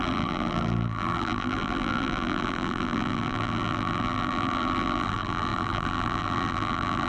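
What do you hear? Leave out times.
Motorcycle engine running while riding, with wind and road noise.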